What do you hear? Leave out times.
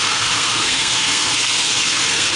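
Marinated pork strips dropped into a hot oiled frying pan with garlic, sizzling loudly and steadily from the moment they land. A wooden spatula knocks against the pan a few times as the meat is stirred.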